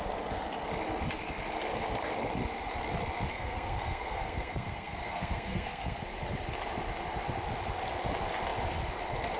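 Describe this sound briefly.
Electric mountain bike ridden over a rough dirt trail: a dense, irregular rattle and clatter of the bike over bumps, with tyre and wind noise on the microphone.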